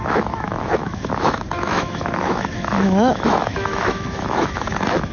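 Boots crunching through snow, about two steps a second. A short rising voice sound comes about three seconds in.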